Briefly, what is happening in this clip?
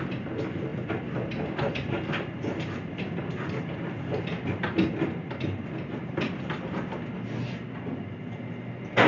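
A cat pawing and scratching at a door: scattered light scratches and taps.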